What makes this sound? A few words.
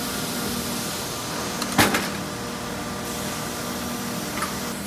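injection moulding machine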